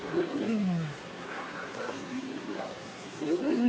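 Tiger calling twice, each a short low roar that falls in pitch, the second near the end.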